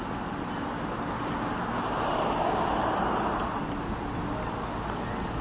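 Steady outdoor city background noise, like distant traffic, swelling for a second or so about halfway through.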